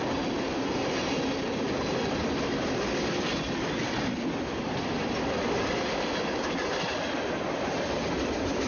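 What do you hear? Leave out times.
Freight train of tank cars passing close by: steel wheels rolling on the rails with a steady loud rumble and a run of clicks as the wheels cross rail joints.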